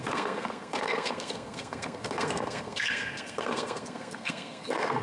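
Tennis rally: a ball struck back and forth by racket strings, about six sharp hits a second or so apart, with a short high squeak about halfway through.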